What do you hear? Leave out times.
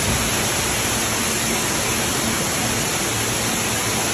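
Floodwater pouring in a heavy sheet from a subway station ceiling onto a stopped train and the platform: a loud, steady rush of falling water. A faint low hum sits underneath.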